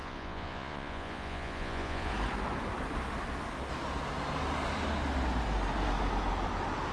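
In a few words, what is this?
road traffic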